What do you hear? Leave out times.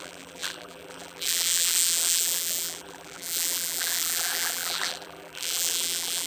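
Open six-speed riding-mower transmission running, its gears turning in oil.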